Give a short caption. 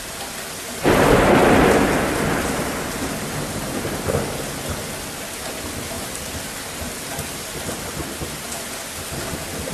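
Steady rain falling, with two claps of thunder.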